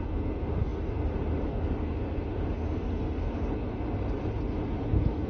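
Steady road and tyre noise heard from inside a moving car's cabin, a low, even noise with no change in pace.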